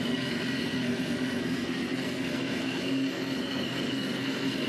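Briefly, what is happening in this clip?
BMW S1000RR sport bike's inline-four engine idling steadily, heard at the exhaust. Its engine speed drifts slightly up and down a couple of times.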